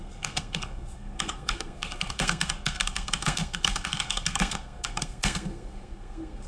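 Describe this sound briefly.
Typing on a computer keyboard in bursts of rapid key clicks, with a few louder single clicks among them.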